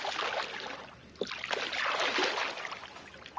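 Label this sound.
fishing reel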